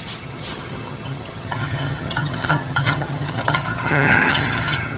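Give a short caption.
Flat screwdriver clinking and scraping against metal inside a Mercury 40 hp outboard's gearcase as the pinion gear is worked onto the driveshaft splines.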